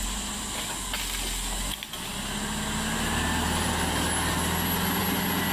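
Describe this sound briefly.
Caterpillar D7R crawler dozer's diesel engine working under load while the machine tracks and pushes through mud and brush. The engine note swells and eases several times.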